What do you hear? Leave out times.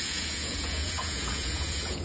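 Water running and splashing into a stainless steel sink as hot soaking water is drained from noodles in a metal steamer pot.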